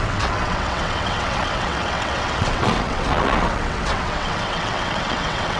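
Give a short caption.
Heavy wrecker trucks' diesel engines running steadily as their booms lower a concrete truck onto its wheels, with a few short, sharp knocks scattered through.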